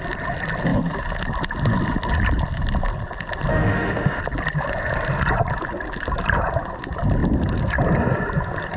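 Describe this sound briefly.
Boat out on the sea: a steady engine drone under uneven splashing and gurgling of water.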